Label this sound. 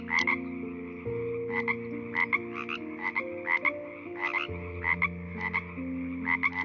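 frog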